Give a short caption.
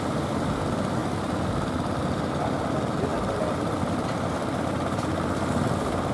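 Fishing boat's engine running steadily as the boat motors past, a continuous even drone.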